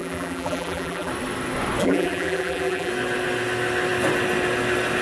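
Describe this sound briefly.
Electric drive motors and gearing of a P&H WP12 welding positioner running as the table is power-tilted, a steady hum with several whining tones. Several sharp knocks break it.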